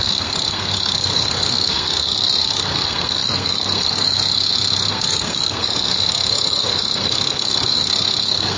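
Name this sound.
cricket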